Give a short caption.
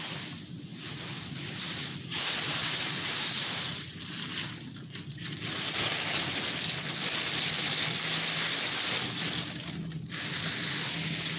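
Plastic bags rustling and crinkling as they are handled, in irregular bursts.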